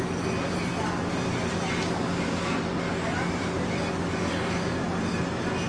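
A steady, unchanging low engine hum with a constant drone under an even background noise.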